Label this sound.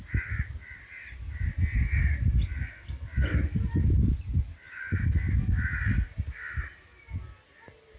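crow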